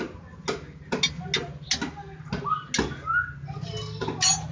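Steel wrench clicking and clinking against the suspension's nuts and bolts as it is fitted and worked: a string of irregular sharp metallic taps, with one louder clank about four and a half seconds in.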